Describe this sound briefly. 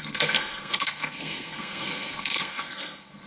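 Socket wrench with a long extension ratcheting in short runs of clicks as bolts are turned, with scattered metal tool clinks between the runs.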